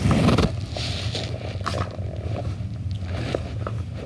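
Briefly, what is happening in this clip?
Soft scraping and rustling from handling.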